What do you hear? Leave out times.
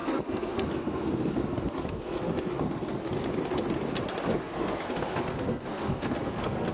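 Steady rumble and rattle of a 1½-inch-scale ride-on train running along its track, heard from aboard, with wind buffeting the microphone.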